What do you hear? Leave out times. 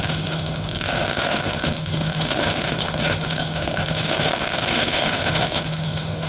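Plastic packaging crinkling and crackling in the hands: a printed plastic pouch and a clear plastic bag being opened and handled, with irregular crackles throughout.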